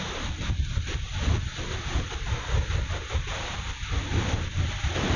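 Ocean surf washing onto the beach in a steady hiss, with wind buffeting the microphone in a low, fluttering rumble.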